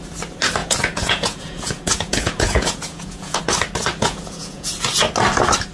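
A deck of divination cards being shuffled by hand: irregular soft slaps and riffles, with a louder flurry near the end.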